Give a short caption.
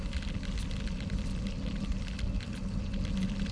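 Gravel bike rolling at about 20 mph on a packed dirt-and-gravel road: a steady low rumble of wind and tyres on the bike-mounted action camera's microphone, with many small clicks and rattles from grit and the bike.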